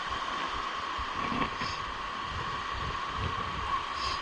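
Small waves washing up and drawing back over a pebble beach, with wind buffeting the microphone in low gusts. A steady high hum runs underneath throughout.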